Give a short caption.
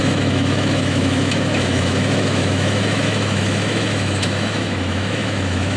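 The engine of a New Holland 1069 self-propelled automatic bale wagon running steadily as the machine drives across the field.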